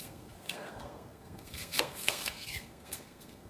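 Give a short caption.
Dry papery skin being torn and peeled off a red onion with a small knife.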